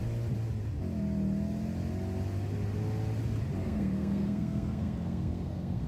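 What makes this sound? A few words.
car engine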